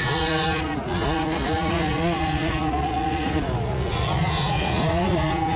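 Several 50cc motocross bikes' engines revving up and down as they race past, their pitches rising and falling through the gears and overlapping.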